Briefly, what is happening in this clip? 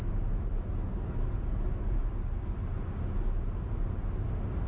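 Steady cabin noise of a Perodua Alza cruising at highway speed: tyre and road noise with a low engine hum underneath.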